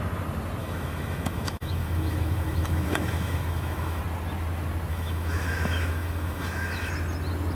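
An iron strikes a golf ball once about two and a half seconds in: a single sharp click of the shot. Crows caw a few times near the end, over a steady low hum.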